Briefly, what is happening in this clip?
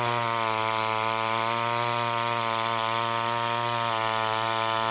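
A 62cc two-stroke Salem Master 6220G chainsaw cuts through a large log with its 20-inch bar fully buried. The engine holds a steady, labouring pitch under load that wavers a little.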